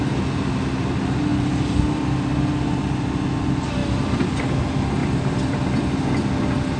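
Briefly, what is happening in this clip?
Tracked hydraulic excavator's diesel engine running steadily while the boom, arm and swing are worked.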